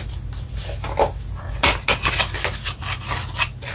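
Cardboard box of a Too Faced Chocolate Gold eyeshadow palette being handled and opened by hand: faint scattered clicks and scrapes of card, the sharpest about two seconds in, with quicker small ones after it.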